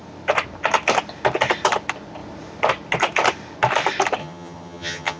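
Computer keyboard being typed in several short bursts of keystrokes with pauses between them.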